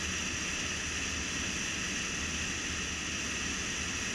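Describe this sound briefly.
Steady wind and road noise of a car driving at speed along a two-lane highway, an unbroken rushing sound with a high hiss on top.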